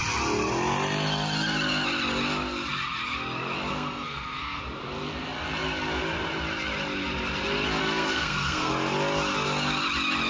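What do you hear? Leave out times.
Pickup trucks spinning donuts on pavement.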